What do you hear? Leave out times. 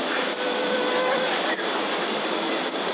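Forest insects keep up a steady high-pitched drone.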